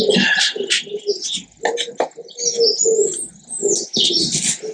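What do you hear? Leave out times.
Birds calling, with a low, repeated cooing and some higher chirps, over a few sharp metallic clicks from brake parts being handled.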